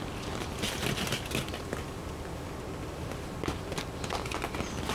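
Light clacks and rustling of hollow plastic ball-pit balls and an inflatable vinyl pool as a toddler moves among them, with a few sharper clicks in the second half.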